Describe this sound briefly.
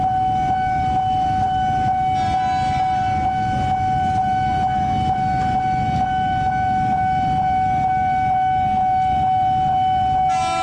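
Level-crossing warning alarm sounding a continuous steady tone over a low rumble, while an approaching train sounds its horn.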